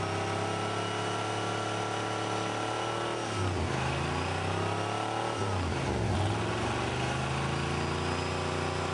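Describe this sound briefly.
Diesel engine of a Ford pickup with an exhaust stack, revved hard under load as the truck tries to drive out of a mud bog, its wheels spinning in the mud. The engine note holds, climbs.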